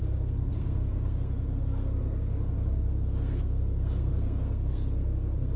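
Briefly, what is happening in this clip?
Engine of a small sightseeing boat running steadily under way, a deep even drone with a faint steady hum above it.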